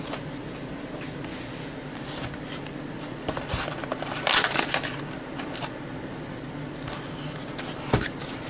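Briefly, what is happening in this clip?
A cardboard trading-card box and foil packs being opened by hand: scattered crinkles, cardboard rustles and small clicks.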